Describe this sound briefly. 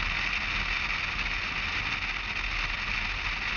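Steady wind rush and tyre-on-asphalt road noise with a low rumble, picked up by a camera mounted on the outside of a moving vehicle's door.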